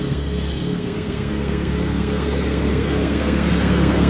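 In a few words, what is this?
vehicle engine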